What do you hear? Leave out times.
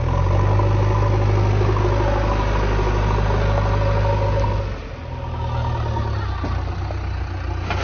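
Diesel engines of a JCB 3DX backhoe loader and a tractor running steadily.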